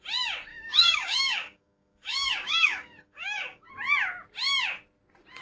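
Several newborn kittens, eyes still shut, mewing over and over: about nine short, high calls, each rising then falling in pitch, some overlapping as more than one kitten calls at once.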